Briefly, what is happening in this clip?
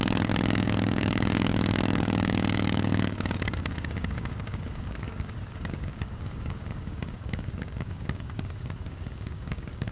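Harley-Davidson Forty-Eight's 1200 cc Evolution V-twin through loud Vance and Hines exhausts, running at a steady speed with an even exhaust note.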